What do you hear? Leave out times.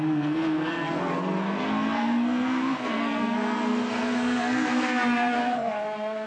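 Hillclimb race car engines at full throttle: one car accelerates away through the gears, its pitch climbing and dropping at each shift.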